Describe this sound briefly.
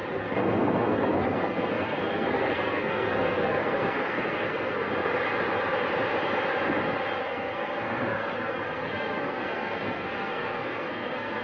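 Jet engines of a Boeing 777 taxiing toward the listener.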